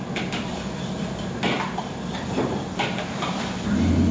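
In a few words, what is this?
wok burner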